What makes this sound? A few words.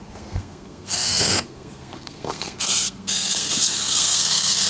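spray can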